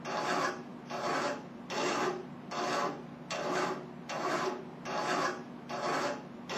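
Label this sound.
file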